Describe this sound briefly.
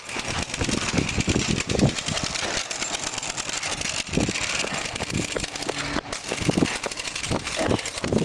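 Continuous rushing and rattling of kick scooter wheels rolling over pavement, with wind buffeting the microphone as the camera moves along.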